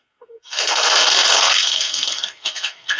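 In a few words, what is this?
impact driver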